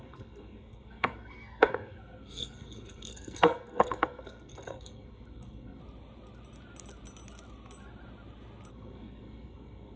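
Several sharp knocks and clinks of kitchen things handled on a counter, the loudest about three and a half seconds in, then a scatter of small light clicks as whole cloves drop into a ceramic mug.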